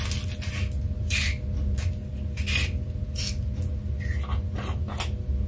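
Small spice shakers of pepper and garlic powder being shaken over a bowl of raw fish fillets: soft, irregular, scratchy swishes, over a steady low hum.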